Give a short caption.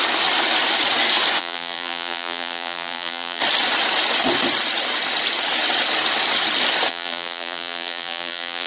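Starch-coated chicken deep-frying in vegetable oil.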